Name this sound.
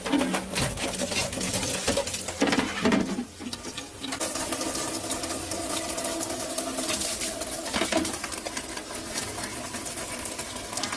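running tap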